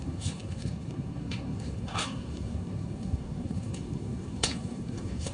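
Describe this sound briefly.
Egg sheet sizzling on a hot flat-top griddle, with a metal spatula scraping and tapping against the griddle a handful of times as the egg is folded around the toast.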